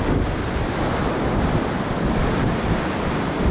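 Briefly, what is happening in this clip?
Sea surf washing onto a sandy beach, with wind buffeting the microphone.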